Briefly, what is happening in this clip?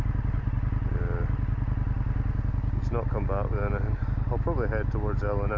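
Indian FTR1200's V-twin engine idling steadily at standstill, a low even rumble with no change in pitch.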